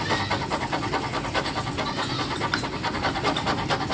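A flat, blunt metal blade scraping hardened mango sap off a car's painted body panel in rapid, evenly repeated short strokes.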